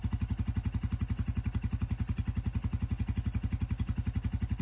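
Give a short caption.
Royal Enfield Classic 350's single-cylinder engine idling steadily through a Hitchcocks freeflow stainless steel exhaust with the catalytic converter removed, a fast, even beat of exhaust pulses.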